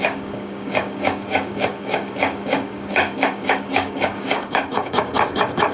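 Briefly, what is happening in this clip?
Chef's knife slicing lemongrass stalks into thin rings on a wooden cutting board.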